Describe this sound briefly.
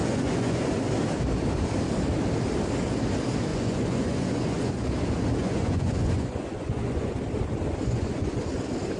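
Steady rush of flowing river water mixed with wind on the microphone.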